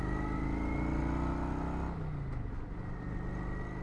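Kawasaki Vulcan 900's V-twin engine running at road speed on the move, its note rising slightly for about two seconds, then changing and dropping back, with wind noise over the microphone.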